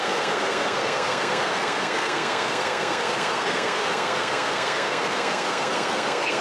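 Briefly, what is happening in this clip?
River water rushing steadily.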